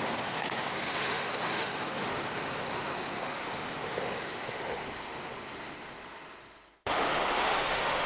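Insects chirping in a steady high trill over a constant rushing wash of wind and sea. It fades out about seven seconds in, then starts again abruptly.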